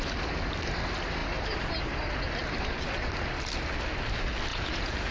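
Wind buffeting the microphone in a low, steady rumble over choppy water lapping around a kayak, with a few faint ticks.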